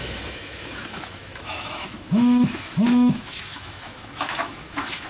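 A mobile phone vibrating: two short, even buzzes a moment apart, the pattern of an incoming message or call. Faint paper rustles and light taps follow near the end.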